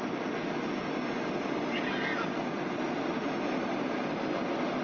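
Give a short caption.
Steady cabin noise inside a Boeing 737-800 airliner during descent: the even rumble of its CFM56 turbofan engines and the rush of air over the fuselage, with faint steady tones on top.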